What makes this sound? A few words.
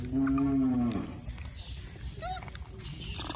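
cow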